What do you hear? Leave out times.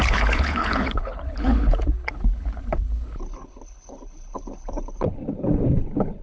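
Muffled water noise and repeated knocks and bumps on an underwater camera as it is moved about, over a constant low rumble, with a few muffled, voice-like wavering sounds in between.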